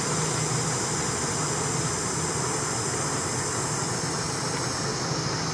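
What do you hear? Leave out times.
Steady high-pitched buzzing of an insect chorus.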